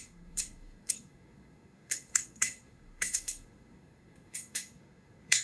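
Titanium Ju Zhen EDC 'Tenor' fidget slider snapping through its magnetic detent notches: about a dozen sharp clicks, some single and some in quick runs of two or three, each with a brief high ping from the slider's built-in tuning fork.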